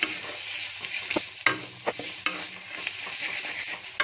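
A spatula stirring and scraping an onion-tomato masala as it fries in ghee and oil, over a steady sizzle, with a few sharp clicks where the spatula strikes the pan.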